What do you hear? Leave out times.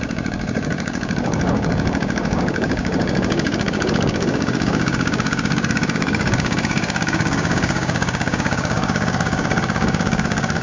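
Two-wheel walking tractor's single-cylinder diesel engine running under load as it tows a loaded trailer through deep mud.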